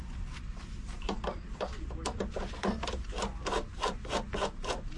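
Screwdriver working a terminal screw on a new two-pole air-conditioner contactor: a regular run of short scraping, rubbing strokes, about four a second, starting about a second in.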